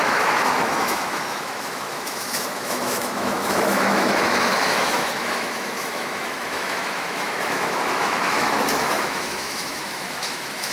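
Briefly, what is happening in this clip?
Road traffic going past.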